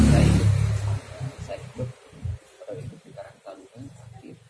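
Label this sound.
motor vehicle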